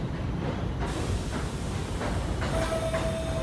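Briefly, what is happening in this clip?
Pullman Standard R46 subway train running on the tracks, wheels clicking over rail joints.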